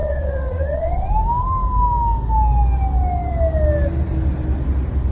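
Ambulance siren wailing: a tone that falls slowly, sweeps back up in about a second, then falls again and cuts off about four seconds in. Low road and engine rumble from inside the following car runs underneath.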